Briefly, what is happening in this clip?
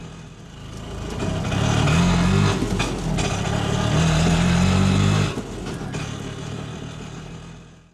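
Street noise with a motor vehicle passing.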